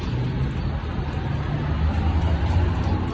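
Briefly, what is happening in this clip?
Apartment shaking in a strong earthquake: a low rumble with window panes and household objects rattling and clattering.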